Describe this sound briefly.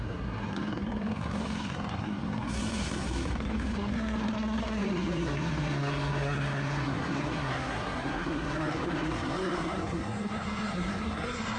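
Sheriff's helicopter circling overhead, its rotor and engine running steadily.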